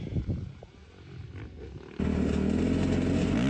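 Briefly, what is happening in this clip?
Motocross bike engines.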